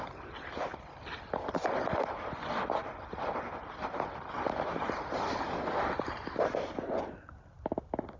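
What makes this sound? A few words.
footsteps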